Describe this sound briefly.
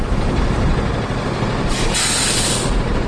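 Flatbed tow truck running at a steady low rumble.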